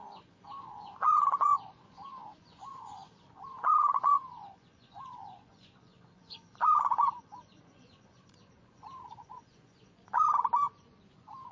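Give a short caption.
Zebra dove (perkutut) cooing.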